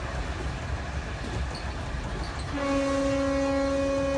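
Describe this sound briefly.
Passenger train running, heard from inside the carriage: a steady low rumble.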